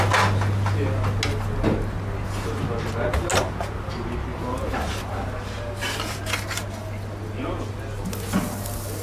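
Scattered sharp metal clicks and clinks from stainless steel tongs and a metal tray being handled, with a steak laid on a kamado grill's grate near the end, over a steady low hum.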